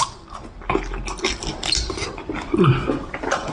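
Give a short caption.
Close-miked chewing of meat and fufu in a green leafy soup, eaten with the fingers.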